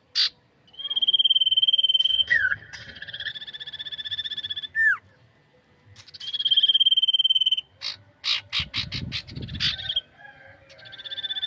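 Common iora (cipoh) singing: long, finely trilled whistled notes, each held for about a second and a half and ending in a quick downward slur, repeated four times with pauses. About nine seconds in there is a quick run of sharp clicks.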